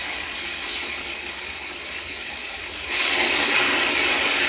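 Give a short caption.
Toilet flushing.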